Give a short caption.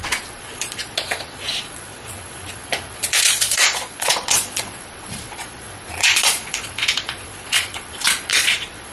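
King crab leg shells cracking and snapping as they are broken apart by hand and cut with kitchen scissors.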